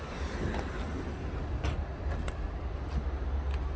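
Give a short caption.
Steady low rumble of wind on the microphone with scattered clicks of camera handling.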